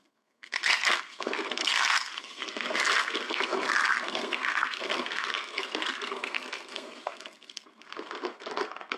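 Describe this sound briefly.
Dry soap being crushed and crumbled by hand: a thin soap box packed with rolled soap curls crackling and crunching into flakes. It comes in three long spells of dense crackling.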